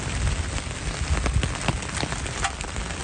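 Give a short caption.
Steady rain pattering on wet leaf litter, with scattered sharp crackles from a small twig fire just catching. A few low thumps come through now and then.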